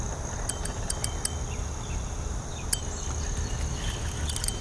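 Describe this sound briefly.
A steady chorus of insects, crickets or katydids, holds one continuous high buzzing tone. Under it runs a low rumble, and now and then there are sharp clicks from the rod and spinning reel being handled.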